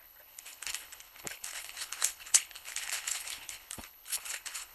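Small plastic bag of diamond-painting drills crinkling as it is handled and opened. There is a dense run of small irregular crackles and clicks that starts about half a second in.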